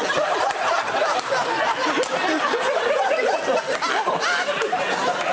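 Studio audience laughing, many voices overlapping.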